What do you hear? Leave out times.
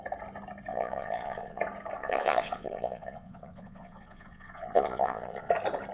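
Curd being churned in a glass jar with a wooden hand churner spun back and forth between the palms, to separate butter from buttermilk: continuous liquid sloshing and churning, with a few sharper knocks.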